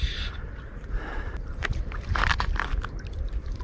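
Wind rumbling on the microphone, with light water splashing and sloshing from a hooked fish being played and brought to a landing net in shallow water, with scattered crackles around the middle.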